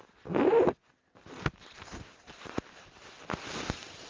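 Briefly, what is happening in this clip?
Nylon stuff sack being opened and handled: a drawstring cord pulled through its toggle, with short clicks and nylon fabric rustling.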